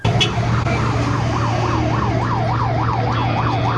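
Emergency vehicle siren in a fast yelp, its pitch sweeping up and down about three times a second, starting a moment in over a steady low hum.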